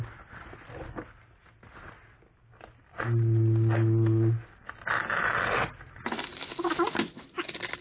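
Woven plastic mailing sack crinkling and rustling as it is cut open with a utility knife, with scraping and crackling clicks that grow denser near the end. Midway a steady low hum holds for about a second and is the loudest sound.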